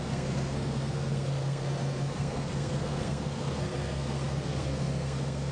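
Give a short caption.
Motorboat engine running at a steady cruising speed.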